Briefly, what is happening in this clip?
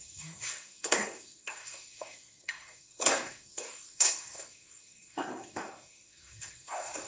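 A steel spatula scraping and stirring against the bottom of an aluminium Prestige pressure cooker, in repeated short bursts, while onions and spice powders are sautéed in oil.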